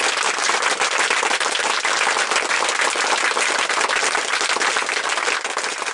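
Crowd applause: dense, steady clapping that eases off near the end.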